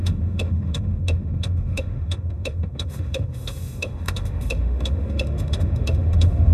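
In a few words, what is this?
turn signal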